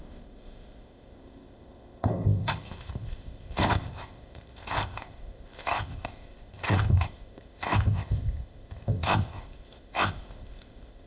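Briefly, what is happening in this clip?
Chef's knife chopping fresh rosemary on a wooden cutting board.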